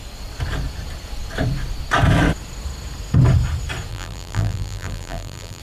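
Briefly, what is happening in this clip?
Irregular hollow wooden knocks and thunks, about a dozen spread out.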